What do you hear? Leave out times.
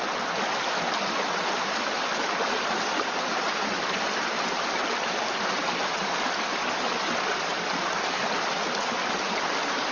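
Steady rush of flowing river water.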